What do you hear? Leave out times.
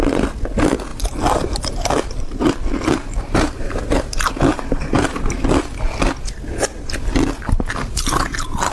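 Hard ice coated in matcha powder being bitten and chewed.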